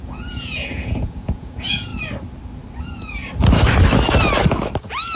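Baby kittens about two weeks old mewing: short, high calls that rise and fall in pitch, about one a second, with a louder, noisier burst of mewing about three and a half seconds in.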